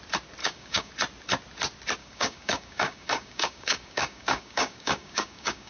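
Tarot cards being shuffled overhand: a steady run of crisp card clicks, about three and a half a second, as small packets drop from one hand onto the deck in the other.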